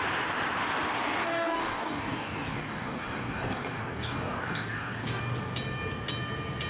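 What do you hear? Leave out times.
South Shore Line electric commuter train running down street-running track toward the listener and passing close, with short horn notes as it approaches.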